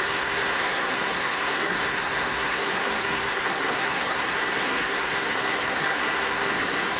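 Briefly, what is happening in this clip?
A vehicle engine idling steadily at an even level.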